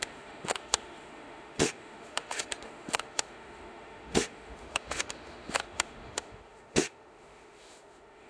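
Airsoft guns firing irregular single shots: three loud, sharp cracks about one and a half, four and a half and six and a half seconds in, with many fainter clicks between them.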